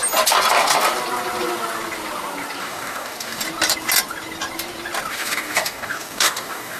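Scattered sharp metallic clicks and knocks as a pizza on its metal screen is pulled off the oven's stone deck: one near the start, a pair around three and a half seconds in, one a little later and two close together near the end.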